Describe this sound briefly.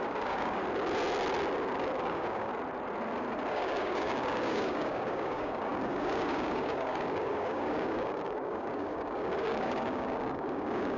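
Rockwell B-1B Lancer's four General Electric F101 turbofans at takeoff power: a loud, rough, crackling roar.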